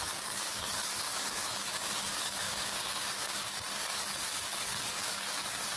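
Steady sizzling hiss from a hot pan of egg and coconut thoran frying in coconut oil as wet, freshly washed drumstick leaves are piled onto it.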